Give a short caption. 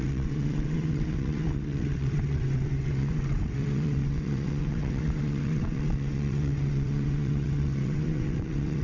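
Arctic Cat ZL 440 snowmobile's two-stroke engine running under way, fitted with a newly installed secondary clutch.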